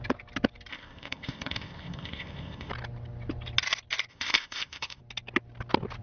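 Scattered metallic clicks and light scrapes of a piston ring compressor being handled and adjusted around a piston in an engine block, with a cluster of sharper clicks about three and a half to four and a half seconds in, over a steady low hum.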